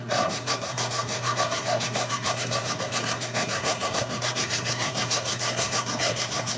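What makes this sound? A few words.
sandpaper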